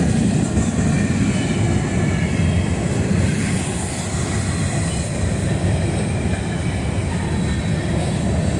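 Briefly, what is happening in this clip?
Freight train passing close by.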